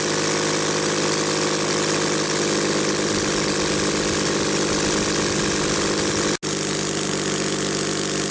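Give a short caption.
Scratch-built three-cylinder two-stroke radial engine with rotating cylinders and spark ignition running steadily.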